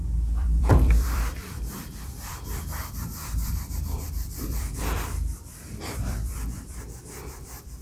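Board duster wiping a whiteboard: a faint, irregular series of short rubbing strokes.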